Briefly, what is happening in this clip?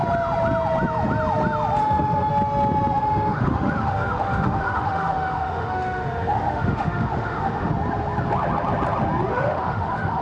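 Sirens of many antique fire trucks sounding at once: several long wails sliding slowly down in pitch, fast repeating yelps, and wails rising now and then, over a steady low engine rumble.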